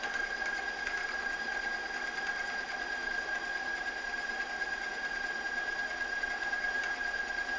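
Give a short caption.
Stand mixer motor running steadily, its flat beater creaming butter and sugar in a stainless steel bowl.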